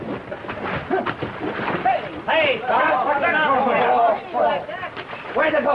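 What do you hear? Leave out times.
Several men shouting and yelling over one another, with knocks and bumps from a scuffle.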